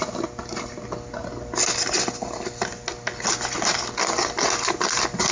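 Damp newspaper crinkling and rustling under a hand as it is pressed and smoothed down over worm-bin bedding, in short irregular crackles that start about one and a half seconds in.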